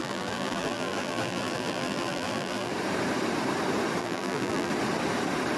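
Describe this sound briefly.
Steady rushing of flowing stream water, an even hiss-like wash with no breaks.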